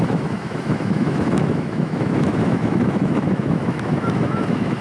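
Steady rumble of a moving vehicle with wind rushing over the microphone.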